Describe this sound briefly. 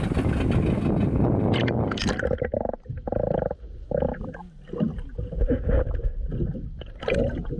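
Wind and sea noise on the microphone in a small open boat while the fish-pot line is hauled.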